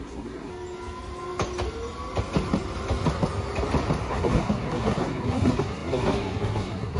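Hiroshima Electric Railway 3900-series articulated tram passing close by, its wheels clacking over rail joints in a rapid, uneven run of knocks that starts about two seconds in and grows louder. Under it runs a steady hum that rises slightly in pitch about one and a half seconds in.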